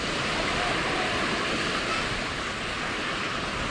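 Steady wash of small waves on a sandy beach, with wind rumbling on the microphone.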